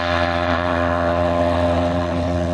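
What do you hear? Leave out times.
The small weed-eater (string-trimmer) engine on a motorized push scooter running at high revs at a steady pitch, fading away steadily as the scooter rides off.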